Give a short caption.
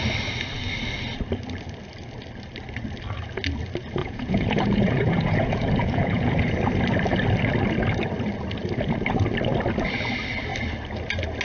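Scuba diver breathing through a regulator underwater: three long bubbling exhalations, each with a short high hiss of an inhale through the regulator.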